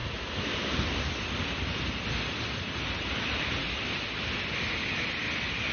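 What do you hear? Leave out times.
N700-series Shinkansen passing at high speed.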